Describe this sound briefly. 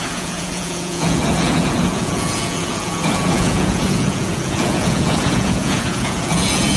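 Hydraulic metal-chip briquetting press and its chip conveyor running: a steady motor hum under a dense mechanical noise that changes character a few times.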